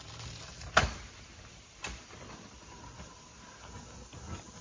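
A travel trailer being towed up a steep driveway, a low vehicle rumble throughout, with one sharp, loud clunk about a second in and a lighter knock a second later.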